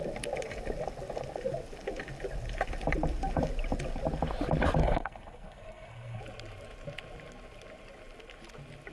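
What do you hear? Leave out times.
Muffled underwater sound picked up by the camera on a coral reef.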